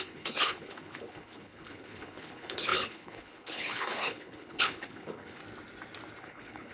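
Spatula stirring and scraping a thick bottle-gourd-leaf curry in a wok, in about five separate strokes, then quieter near the end.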